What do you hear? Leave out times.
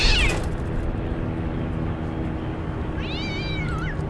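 Two cat meows over a steady background rumble.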